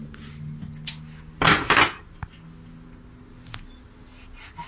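Kitchenware clattering: a metal spoon knocking against a stainless steel pot and dishes, with a loud cluster of clinks about two seconds in and a few lighter clicks and rustles after.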